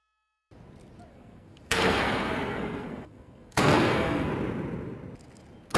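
Three black-powder shots from Japanese matchlock guns (hinawajū), about two seconds apart. Each is a loud, sharp crack followed by a long echoing decay in a large hall.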